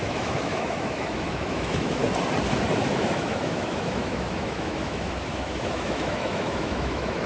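Small sea waves breaking and washing up a sandy beach, a steady surf wash that swells and eases a little.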